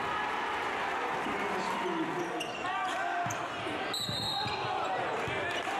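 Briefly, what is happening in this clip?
Gym sound of a basketball game: many voices from the crowd and players, echoing in a large hall, with a basketball bouncing on the hardwood court.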